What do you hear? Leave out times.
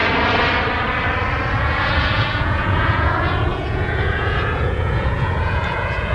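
Yakovlev Yak-130 jet trainer's twin turbofan engines as the jet flies a display pass, a steady jet engine noise.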